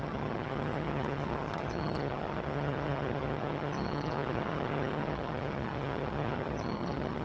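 Steady rushing wind buffeting an outdoor microphone, heavy in the low end.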